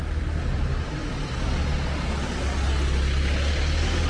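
A motor vehicle's low engine rumble in the street, with a rush of traffic noise swelling about two and a half to three and a half seconds in.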